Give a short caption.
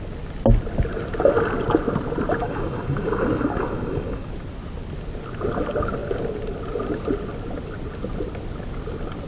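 Muffled underwater sound recorded through a camera's waterproof housing.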